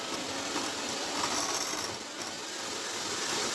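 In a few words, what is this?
hand mixer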